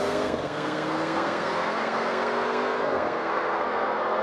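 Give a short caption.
Audi RS6 Avant's twin-turbo 4.0-litre V8 accelerating hard, revs climbing and dropping back at each upshift, again and again.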